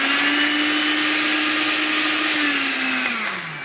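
Hamilton Beach smoothie blender with a 650-watt motor running on ice cubes with no liquid in its plastic jar: a steady motor hum over a dense grinding rattle. Near the end its pitch falls as the motor slows down.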